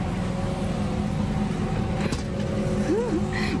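Steady rumble of road and engine noise inside a moving car, with a low steady hum. A woman's voice and a laugh come in near the end.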